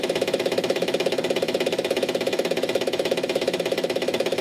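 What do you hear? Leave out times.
Common-rail diesel injector test bench running steadily at idle-injection settings (600 µs pulses at 250 bar): the high-pressure pump drive whirring while a Hyundai Santa Fe injector fires in a fast, even ticking rhythm, spraying fuel into a measuring cylinder.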